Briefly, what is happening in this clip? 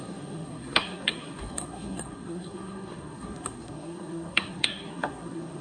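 Irregular clicking of typing on a computer keyboard, in small bursts, over a steady low electrical hum.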